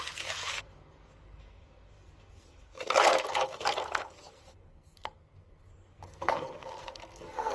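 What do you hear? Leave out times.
Water pouring from a clay pot into a large clay pot.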